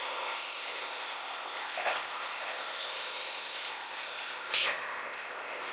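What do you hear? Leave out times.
Electric hair trimmer running steadily at the nape with a constant buzz, with a few light clicks scattered through.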